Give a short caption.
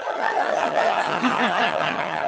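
Theatre audience laughing loudly and steadily, many voices at once.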